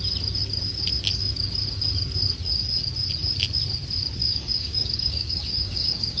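Chorus of many farmed house crickets chirping in an unbroken high trill, with a low rumble underneath and a few faint clicks.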